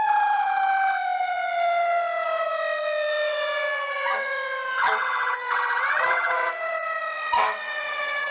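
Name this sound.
siren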